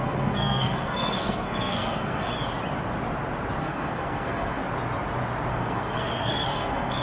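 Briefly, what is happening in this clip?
Blue jays calling: short, sharp, high notes in quick runs of two to five, repeated throughout.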